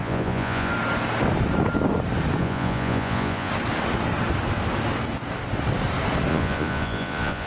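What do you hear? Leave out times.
Construction site noise: heavy machinery engines running steadily under a dense din.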